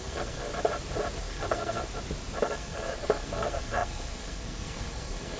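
Felt-tip marker writing on paper: a quick run of short strokes that stops about four seconds in.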